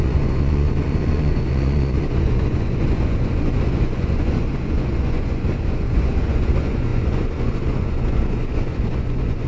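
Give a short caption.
BMW R1200RT motorcycle's flat-twin engine running while riding at a steady pace, under a steady rush of road noise.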